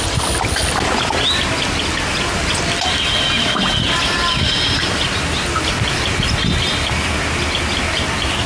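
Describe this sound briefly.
Birds chirping repeatedly in the background.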